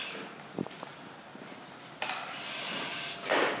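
A hissing breath drawn through an SCBA facepiece regulator, starting about two seconds in and lasting about a second, ending in a sharp noise. Before it, soft rubbing and a click of gear being handled.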